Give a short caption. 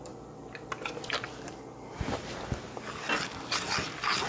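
A fork stirring buttermilk into flour and grated cold butter in a stoneware bowl for biscuit dough.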